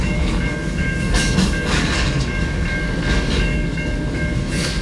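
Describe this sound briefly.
Container wagons of a long freight train rolling past at speed: a steady rumble of steel wheels on rail with irregular clicks and clunks, over which a thin, steady high whine rings.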